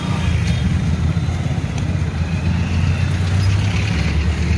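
Street noise: a steady low rumble, like road traffic or engines, with no clear individual events.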